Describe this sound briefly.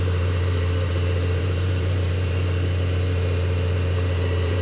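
New Holland T6030 tractor's diesel engine running steadily under load while driving a rock picker's PTO rakes, with a few sharp knocks in the later part.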